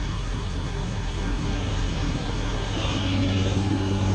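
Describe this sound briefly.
Engine of a homemade half-scale tank running under load while the tank drives on its hydraulic track drives, its note rising and falling as the tank manoeuvres.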